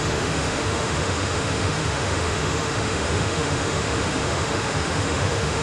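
Steady, even rushing noise with a faint low hum underneath, unchanging throughout, the background hiss of the dubbed-in air-traffic-control radio audio between transmissions.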